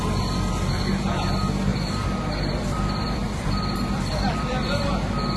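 Heavy forklift's backup alarm beeping at a steady pace, a little under one beep a second, over the machine's engine running. The beeping starts about half a second in.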